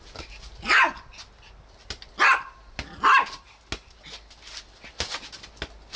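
A small dog barking three times, once about a second in and twice close together around two and a half to three and a half seconds, while a ball is being kicked about. A few light knocks fall between and after the barks.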